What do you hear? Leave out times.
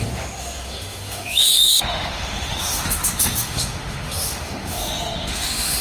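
Birds chirping over outdoor ambience.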